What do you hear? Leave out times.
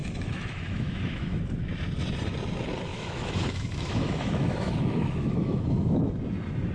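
Wind buffeting the microphone during a chairlift ride, a steady low rumble with a hiss that swells and fades.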